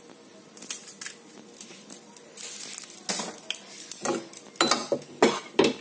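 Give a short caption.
Metal kitchen utensils and lids clinking and clattering beside the stove.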